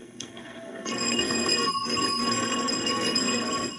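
Electric doorbell ringing steadily for about three seconds, starting about a second in and stopping just before the end.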